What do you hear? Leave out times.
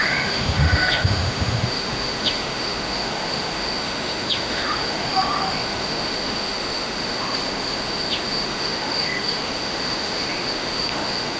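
Meadow insects trilling steadily at one high pitch, with a few faint scattered clicks.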